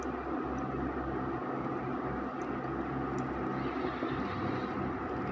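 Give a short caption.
Electric cooktop running under a pan of cooking dosa batter: a steady whirring hum with a low electrical drone, and a few faint ticks.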